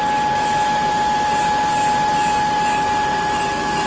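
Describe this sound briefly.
Wooden round-rod milling machine running with a steady high whine over a constant noisy hiss.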